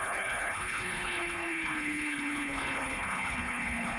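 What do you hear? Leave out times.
Yamaha R1 inline-four engine heard from on board at track speed, over steady wind rush.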